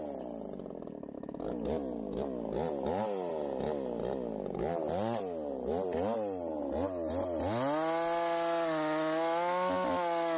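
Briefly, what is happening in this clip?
Two-stroke chainsaw cutting through felled sengon logs. It holds at full throttle in the cut.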